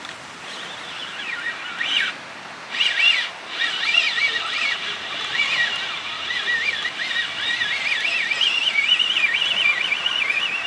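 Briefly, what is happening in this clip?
Fixed-spool fishing reel being cranked to wind in a hooked fish.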